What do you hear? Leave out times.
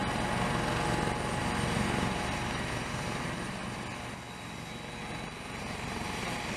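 Aérospatiale SA 365F Dauphin 2 helicopter running on the ground before takeoff, its two Turboméca Arriel 2C turboshafts driving the turning main rotor. A steady rotor beat and engine rush.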